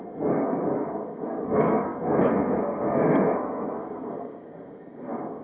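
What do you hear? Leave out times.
Volcán de Fuego erupting, heard through a low-quality phone recording: a dense, muffled rumbling roar that swells and fades, with a few faint clicks.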